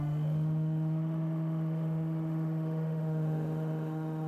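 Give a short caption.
Dodge Ram's Cummins inline-six diesel pulling a weight-transfer sled under full load, held at high, steady revs.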